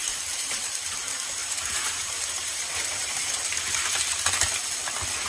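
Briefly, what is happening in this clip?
Several battery-powered Plarail toy trains running on blue plastic track: a steady whirring rattle of small gear motors and wheels clattering over the track joints, with a few sharper knocks.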